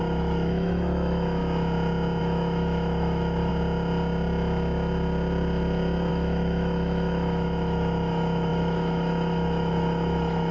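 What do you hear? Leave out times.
Blade 400 electric RC helicopter's motor and rotor running with a steady whine, heard from a camera mounted on the helicopter.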